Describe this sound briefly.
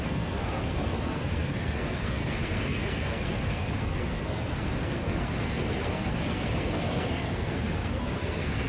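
Steady wind rumbling on the microphone over small river waves washing onto a sandy shore.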